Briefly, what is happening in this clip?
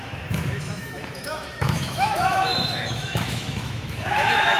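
Indoor volleyball game: ball strikes and bounces, sneakers on the court and players' voices calling out, repeated throughout.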